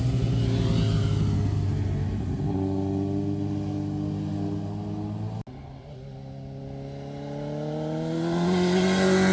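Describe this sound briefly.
Motorcycles passing one at a time through a hairpin bend, engines running with their pitch rising and falling as riders back off and accelerate through the turn. The sound cuts abruptly between passes several times.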